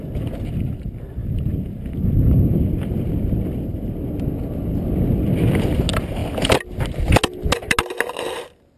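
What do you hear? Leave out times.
Mountain bike rolling fast down a dry dirt trail, tyre and wind rumble on a helmet-mounted camera.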